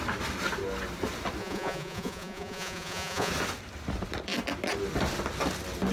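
Handling noises as gifts and their packaging are moved about: light rustling, then a quick run of sharp clicks and knocks about four seconds in, and a few more near the end.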